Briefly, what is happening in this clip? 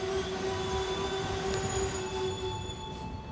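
Wheels of the Mutiara Selatan passenger train squealing as it pulls slowly out of the station, a squeal in several steady tones over a low rumble.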